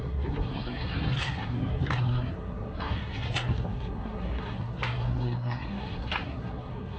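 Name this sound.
oars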